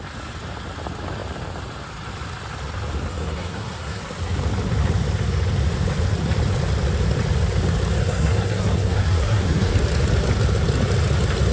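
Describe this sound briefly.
The two Pratt & Whitney R-1830 radial engines of a PBY Catalina amphibian running at taxi power, a low, uneven propeller rumble.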